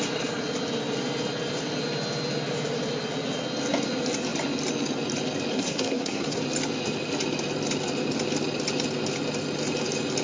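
Homemade beta-type Stirling engine running, built from tin cans with a wooden flywheel, a rubber-glove diaphragm and wire connecting rods. Its linkage and flywheel make a steady, rapid mechanical rattle, with one sharper click about three and a half seconds in.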